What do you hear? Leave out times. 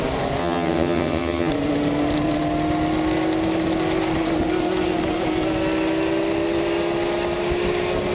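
Go-kart engines at racing speed, the pitch climbing steadily along the straights.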